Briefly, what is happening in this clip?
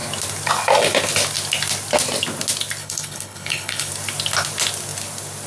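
Cumin seeds crackling in hot mustard oil: scattered, irregular sharp pops over a light sizzle as the seeds splutter in the tempering.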